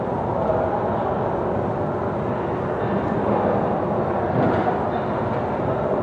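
Steady, fairly loud rushing background noise with no distinct events, swelling slightly about three and a half and four and a half seconds in.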